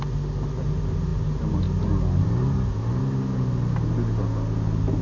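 Alpine A310's 2.7-litre V6 engine idling, heard from inside the cabin, with a couple of light throttle blips that lift and drop the pitch.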